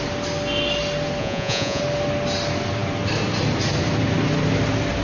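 Steady background hum of a restaurant dining room with a constant thin whine. A few light clatters come between about one and three and a half seconds in.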